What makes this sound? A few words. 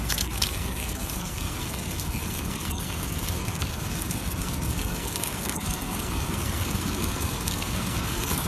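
trickling water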